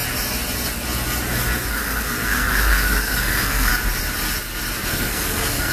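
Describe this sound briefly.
Handheld electric shaver running steadily while it is passed over a closely shaved scalp, taking the hair down to the skin.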